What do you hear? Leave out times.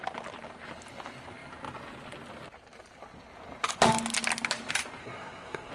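A car tyre rolling slowly over small plastic objects on rough asphalt and crushing them.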